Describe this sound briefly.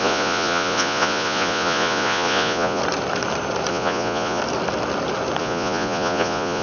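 Rain pattering steadily on hard surfaces, with many scattered ticks of single drops.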